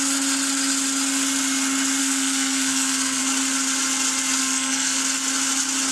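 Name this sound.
grain crusher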